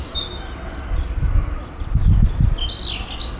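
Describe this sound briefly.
Small birds chirping on and off in the background. Low thuds and rustles come from paper being folded and handled on a tabletop.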